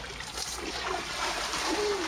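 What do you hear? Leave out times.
Water splashing and sloshing in an inflatable above-ground pool as people play in it.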